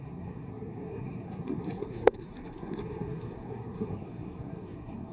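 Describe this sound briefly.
A dog barking in short sets.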